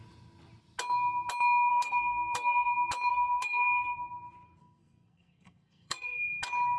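Hammer taps on a seized water pump pulley, six strikes about two a second and then, after a short pause, three more near the end. Each strike leaves a ringing metallic tone. The pulley is being knocked loose after soaking in penetrating oil.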